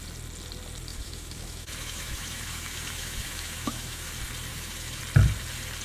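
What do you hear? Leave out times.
Flour-dusted cobia pieces sizzling steadily in hot olive oil in a nonstick pan.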